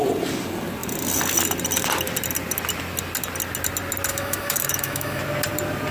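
Fixed-spool fishing reel clicking irregularly while a hooked sturgeon is played on the rod. The clicks start about a second in, with faint handling noise underneath.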